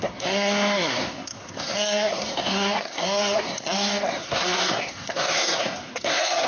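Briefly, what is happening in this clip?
Electric blender run in short pulses on aloe vera gel, malunggay leaves and ice cubes.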